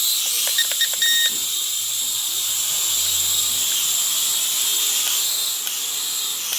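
Syma X5HW toy quadcopter's small electric motors and propellers whining steadily in flight, the pitch dipping briefly now and then as the throttle changes. A few short clicks come about half a second in.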